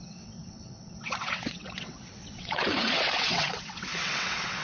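A hooked bass thrashing and splashing at the water's surface beside a kayak: a short splash about one and a half seconds in, a louder burst of splashing about three seconds in, then softer water noise.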